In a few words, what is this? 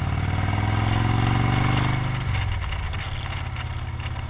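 motorcycle engine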